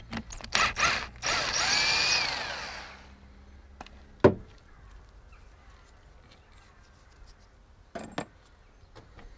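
A handheld power tool whirs for about a second and a half, its pitch rising and then falling, after a few sharp clicks. A single sharp knock follows about two seconds later, and a couple more knocks come later on.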